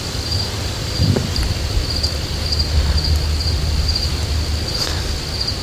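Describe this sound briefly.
An insect's high, steady trill, pulsing quickly and evenly throughout, with a faint low rumble underneath and an occasional soft click.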